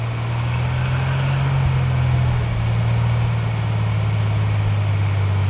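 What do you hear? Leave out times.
Socata TB-20 Trinidad's six-cylinder piston engine and propeller droning steadily as the plane comes in to land, with insects chirping in an even rhythm.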